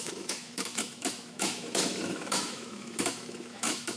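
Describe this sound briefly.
Two Beyblade Burst spinning tops clashing in a plastic stadium.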